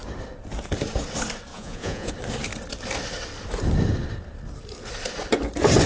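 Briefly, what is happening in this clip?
Cardboard packaging being handled: the cardboard insert rustles and scrapes against the foam frame as it is lifted out of the shipping box.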